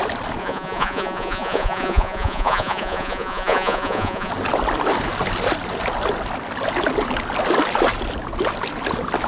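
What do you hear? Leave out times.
Sea water splashing and rushing against a small boat's hull, an uneven wash of noise with no voices.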